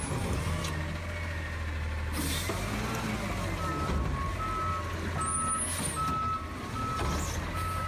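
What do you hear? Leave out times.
Garbage truck working a collection route: its engine runs with a low rumble that rises and falls in pitch, its reverse alarm beeps steadily in two spells, and short, sharp air-brake hisses break in several times.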